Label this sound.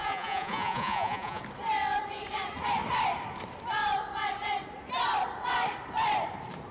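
cheer chant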